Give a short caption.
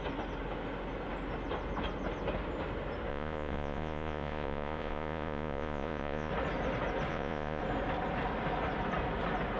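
Class 47 diesel-electric locomotive's Sulzer twelve-cylinder engine running steadily as it hauls a passenger train past. The wheels click over rail joints.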